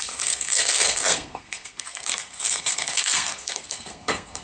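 Paper-and-foil wrapper of an Adrenalyn XL trading-card pack being torn open and crinkled by hand as the cards are pulled out, in a few separate spells of rustling, the loudest about a second in.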